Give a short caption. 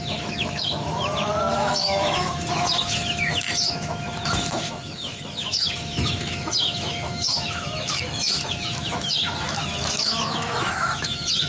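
Chickens clucking and calling, with many short high chirps throughout and a faint steady tone underneath.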